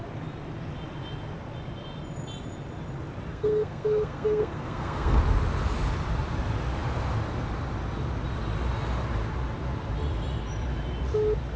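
Street traffic rumble that swells about five seconds in as a motor scooter passes. Over it, a phone gives three short beeps at one pitch, twice (near four seconds in and again near the end), as a call to a number fails to go through.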